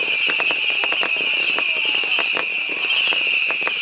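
Fireworks tower spraying rockets and fountains of sparks: a steady high-pitched hiss under dense, irregular crackling pops, several a second.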